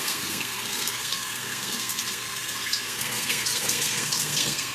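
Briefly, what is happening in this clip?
Shower water running steadily, spraying and splashing, with short wet clicks and splashes as hands work through soaked hair.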